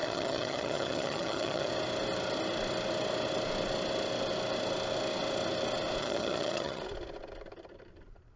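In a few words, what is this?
recovery machine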